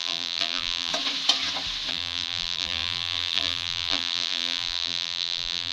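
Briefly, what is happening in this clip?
Chicken pieces frying with chopped onions in hot oil in a metal karahi.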